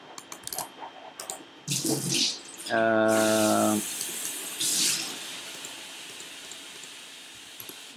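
Computer message-notification sound: a steady buzzing tone lasting about a second, followed by a hiss that fades away over several seconds. Faint clicks come and go throughout.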